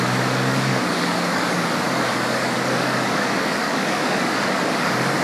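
Road traffic passing: a low engine hum that holds, drops a little about two seconds in and rises again near the end, over a steady rushing noise of surf.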